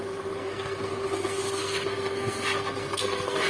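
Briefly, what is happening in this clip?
A steady machine hum holding one constant tone.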